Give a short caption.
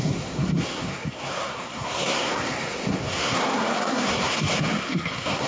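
Wind buffeting the microphone in irregular gusts, over sea waves washing in and fading several times.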